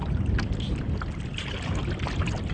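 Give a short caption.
Strong wind buffeting the microphone as a canoe is paddled into a headwind, with water splashing and paddle strokes knocking.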